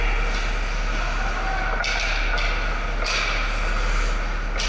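Ice hockey play at the net: skate blades and sticks scraping and clacking on the ice in a few sharp, short scrapes, about two seconds in, twice more just after, and once near the end, over the steady hum of the rink.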